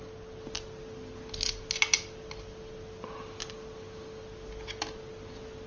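Small metal parts (pins and springs) being set down one by one on a work mat: a scattering of light clicks and taps, the loudest about two seconds in, over a faint steady hum.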